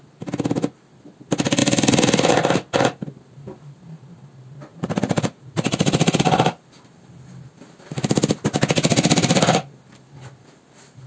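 A small hammer tapping very rapidly on the wooden panel of a flat-pack shoe cabinet during assembly, in about five bursts of quick taps lasting up to a second or so each, with pauses between.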